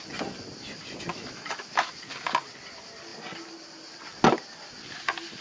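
A few sharp knocks and clicks of hands and tools working at a sailing yacht's propeller shaft and rudder fittings. The loudest knock comes about four seconds in. A steady high insect buzz runs underneath.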